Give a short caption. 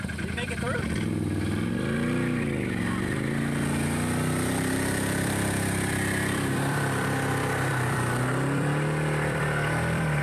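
The V-twin engine of a Can-Am Maverick 1000R side-by-side running under way, its revs rising and falling over and over as it is driven.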